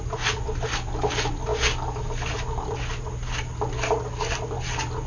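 Dog panting in a steady rhythm, about two breaths a second, over a steady low hum.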